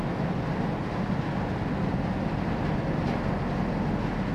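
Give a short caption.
The 2,375-ton car ferry Kuniga's diesel engines and propellers running as the ship slides along the quay, a steady heavy rumble with churning water.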